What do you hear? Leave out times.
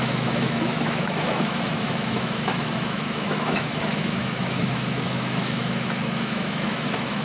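Fishing boat's engine running with a steady low drone, under a constant hiss of wind and sea, with a few faint clicks and knocks from the deck.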